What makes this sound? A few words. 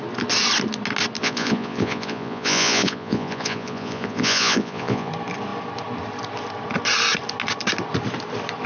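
cordless drill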